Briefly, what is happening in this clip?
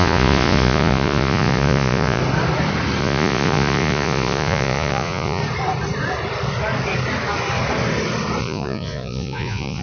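Road traffic noise of cars passing close by, a continuous rush that swells and fades.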